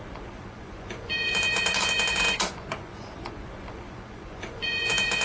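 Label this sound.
echo sounder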